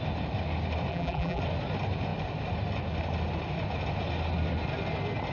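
Steady low rumble of a Dalek-shaped ride-on robot rolling across asphalt, picked up by a camera mounted on its body.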